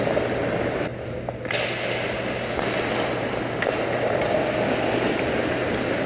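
Ice hockey game sound at rink level: skates scraping and carving the ice, with a few sharp knocks of sticks and puck, over a steady hum and rink noise. The sound drops briefly about a second in.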